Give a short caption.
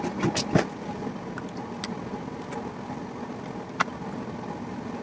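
Clear slime being pressed and worked by fingers in a glass bowl.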